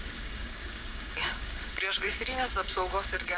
checking alarm system of civil safety. omni mics and fm radio
Utena, Lithuania, 17 October 2018, 11:50